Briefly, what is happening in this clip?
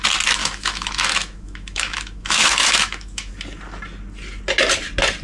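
Baking paper crinkling and a utensil scraping and clicking against a plastic mixing bowl as thick batter is scraped out into a paper-lined baking pan. The handling comes in spells.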